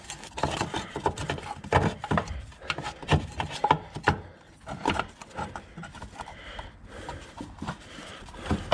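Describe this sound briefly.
Irregular knocks, clicks and scraping as a replacement engine mounting is handled and worked into its position by hand.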